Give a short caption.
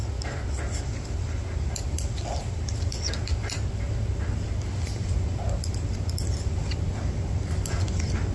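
Metal knitting needles clicking and scraping against each other as stitches are knitted: faint, irregular clicks, a few at a time, over a steady low hum.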